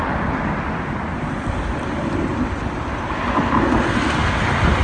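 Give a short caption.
Wind rumbling on the microphone over the steady hiss of road traffic.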